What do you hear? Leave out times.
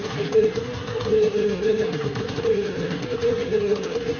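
1976 John Deere 300 snowmobile's two-stroke engine idling steadily just after a cold start, with a few short blips of the throttle in the first two-thirds.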